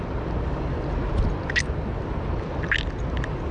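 Steady low rush of river water, with four short, sharp splashes a second or so apart.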